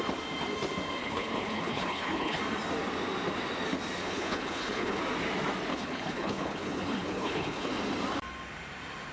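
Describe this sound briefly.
A long GWR Hitachi Intercity Express Train rumbling slowly past along the platform, wheels clattering on the track.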